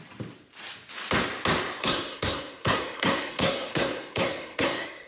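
Hammer blows on a microwave-oven part clamped in a bench vise: a few light taps, then a rapid, even run of about ten sharp blows, roughly three a second, and one more blow near the end.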